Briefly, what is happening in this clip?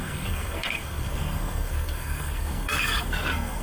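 Dough frying in shallow oil in a steel wok with a light sizzle.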